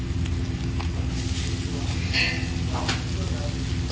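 Onions and chillies sizzling in oil in a kadai, with a metal spatula scraping the pan a few times. Near the end a louder rush of stirring begins as crumbled idli goes into the pan. A steady low hum runs underneath.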